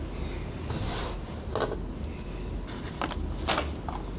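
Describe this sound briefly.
Handling noise close to the microphone: a few sharp clicks and knocks.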